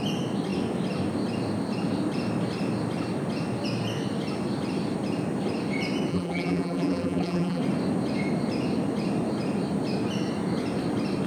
Evening recording on a more quiet south part of Goa